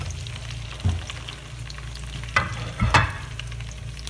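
Okra pieces sizzling in hot oil in a frying pan as a spatula stirs them, with a few knocks and scrapes of the spatula against the pan, the loudest a little after two and three seconds in.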